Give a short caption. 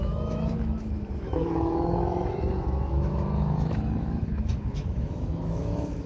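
Performance V8 cars pulling out and accelerating.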